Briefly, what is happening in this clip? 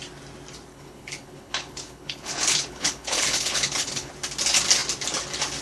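A few light scattered clicks.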